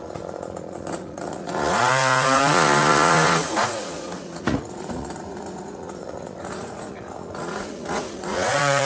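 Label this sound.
chainsaw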